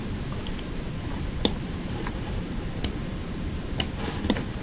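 A few faint, sharp computer mouse clicks at irregular intervals, about four in all, over low room noise.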